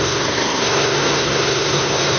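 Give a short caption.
Homemade tire-wheel band sawmill at work: its small gas engine runs steadily under load while the band blade cuts a board from a cedar log.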